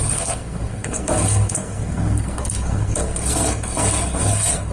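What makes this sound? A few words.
spoon stirring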